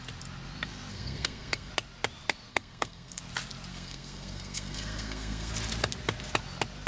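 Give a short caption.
Rubber mallet tapping a carving gouge into the bowl of a wooden spoon to hollow it out.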